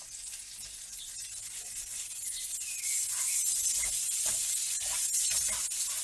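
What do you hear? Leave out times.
Chopped walnuts in hot caramel sizzling in a nonstick pan while a wooden spoon stirs and scrapes them, with scattered knocks of the spoon.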